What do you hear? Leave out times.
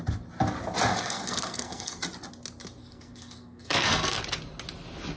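Baking paper crinkling and rustling as bagel pizzas are handled and slid on it into a small countertop oven, with scattered clicks.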